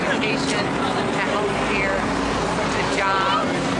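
A woman talking over the low, steady rumble of a vehicle engine, which grows stronger about a second in.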